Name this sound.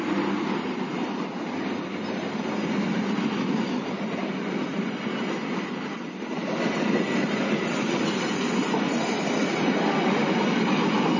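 train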